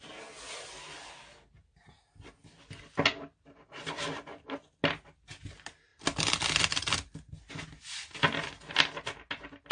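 A deck of oracle cards being shuffled by hand: cards sliding and flicking against each other in irregular flurries of rustles and clicks, with a longer, denser run of rustling about six seconds in.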